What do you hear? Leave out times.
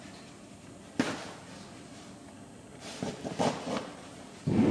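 Hand-sewing a grommet in canvas: the needle is pushed through with a sailmaker's palm and the thread is drawn through the cloth. A few short sharp scrapes.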